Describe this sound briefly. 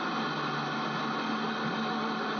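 FM static from an AOR AR5000 communications receiver's speaker tuned to 86.8 MHz: a steady rushing hiss with a faint low hum underneath and no clear station audio.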